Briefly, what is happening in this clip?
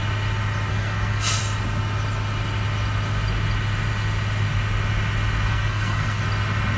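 Heavy diesel earthmoving machinery running steadily with a strong low hum.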